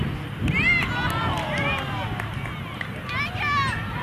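Shouted calls from players on a soccer pitch, high voices in short bursts heard from a distance, over a steady low rumble.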